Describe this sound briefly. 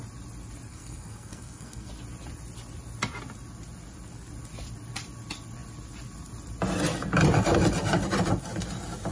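Eggplant-and-meat omelette patties frying in oil in a pan, a faint steady sizzle with a few small pops.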